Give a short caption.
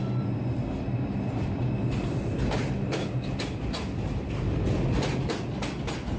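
New York City subway train on an elevated line. First a steady low hum while it stands.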